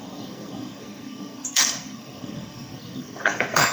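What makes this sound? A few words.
spice container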